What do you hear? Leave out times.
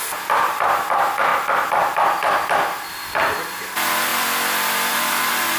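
Rubber mallet knocking the pins and tails of a wooden dovetail joint together: one blow.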